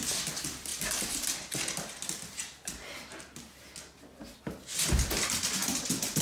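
A dog's claws clicking and skittering on a hard hallway floor as it runs about, mixed with a person's footsteps. There is a heavier thump a little before five seconds in.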